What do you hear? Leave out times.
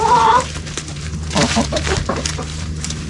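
Chickens clucking while they feed on a pile of fresh greens, in several runs of short rising calls, with a few sharp clicks and a steady low hum underneath.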